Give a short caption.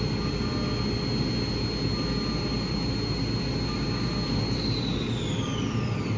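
Epilog laser engraver running a raster engraving job on a keychain.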